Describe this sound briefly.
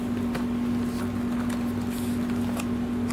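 Plastic laptop case and cover panel being handled while the machine is taken apart: scattered clicks and taps.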